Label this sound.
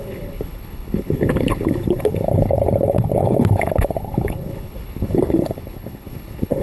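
underwater water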